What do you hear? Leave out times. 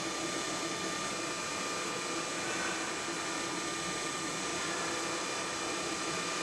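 Fryer ET-21 CNC toolroom lathe running and machining a metal part: a steady mechanical whine with several high steady tones over continuous cutting noise.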